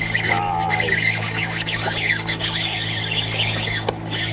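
Birds chirping and calling, with one louder call about half a second in, over a steady low hum and a few sharp clicks.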